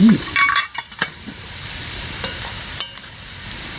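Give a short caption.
Diced onions, sausage and vegetables sizzling in a cast-iron Dutch oven and being stirred and scraped with a wooden spoon. They are frying until the onions turn translucent.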